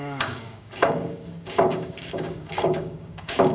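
Repeated knocks and clicks, about one to two a second, from parts being fitted by hand inside a steel upper wall cabinet, each with a short ring.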